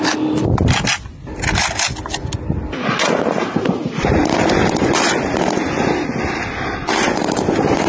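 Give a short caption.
Chinese QBZ-191 assault rifles firing 5.8 mm rounds: an irregular string of sharp shots, some single and some in quick runs, each ringing out briefly.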